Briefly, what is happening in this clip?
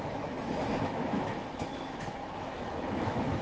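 AP Express crossing on the adjacent track at speed, heard from the open door of a moving train.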